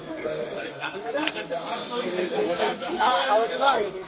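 A crowd of people talking at once: overlapping chatter of many voices, with no single speaker standing out, a little louder near the end.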